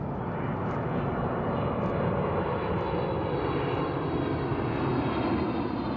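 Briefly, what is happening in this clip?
Boeing 777-300ER's two GE90-115B turbofan engines on final approach, growing steadily louder as the airliner comes close.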